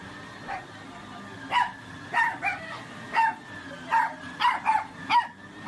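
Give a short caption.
Corgi puppy barking.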